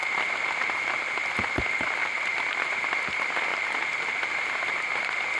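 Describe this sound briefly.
Steady rainforest insect chorus.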